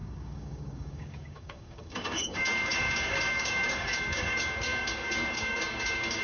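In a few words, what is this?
crossing bell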